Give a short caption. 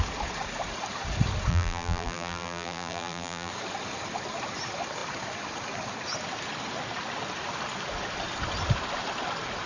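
Small mountain stream running over granite rocks, a steady faint trickle and babble.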